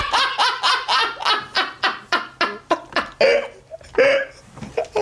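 A man laughing hard in rapid high-pitched bursts, about four a second, that slow and fade toward the end.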